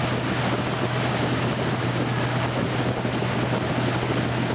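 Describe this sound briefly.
Motorboat engine running steadily at speed with a constant low hum, under the rush of water from the wake and wind on the microphone.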